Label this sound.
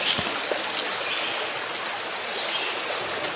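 outdoor ambience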